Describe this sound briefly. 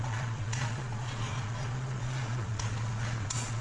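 Metal spoon stirring caramel sauce in a frying pan, scraping and clicking against the pan many times over, with the sauce sizzling; a steady low hum runs underneath.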